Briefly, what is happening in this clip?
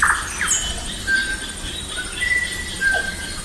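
Small birds chirping and calling.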